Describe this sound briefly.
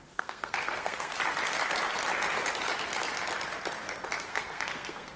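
Audience applauding.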